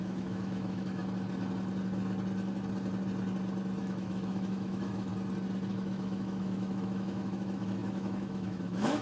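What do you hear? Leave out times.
Rover SD1 3500's 3.5-litre V8 idling steadily.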